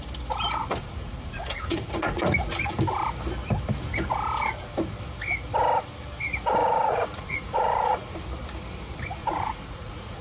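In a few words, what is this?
quail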